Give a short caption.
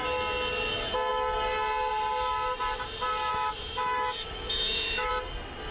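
Several car horns honking at once in long, overlapping blasts that stop and start again and again, from a celebrating car convoy.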